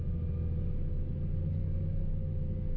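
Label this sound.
vehicle engine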